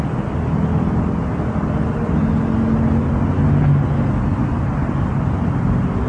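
A vehicle's motor running steadily, a continuous low hum.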